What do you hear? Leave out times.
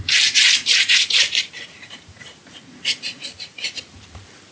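A paintbrush dry-brushing across textured watercolour paper.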